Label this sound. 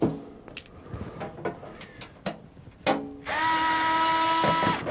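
electric screwdriver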